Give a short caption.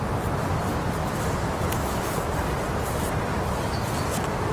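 A paintbrush dabbing and scratching on the painted panel in short strokes, over a steady low outdoor background rumble.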